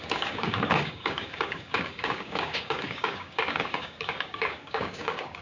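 A metal spoon clinking against the inside of a steel tumbler as a drink is stirred: a quick, uneven run of light clinks, one sharper about half a second in.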